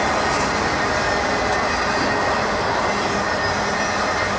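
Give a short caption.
Freight train of autorack cars rolling past close by: the steady rumble and clatter of steel wheels on rail.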